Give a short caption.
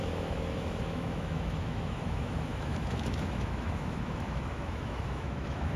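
Street traffic.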